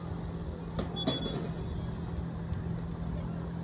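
Steady low outdoor rumble, with two sharp claps about a second in, the second followed by a brief high chirp.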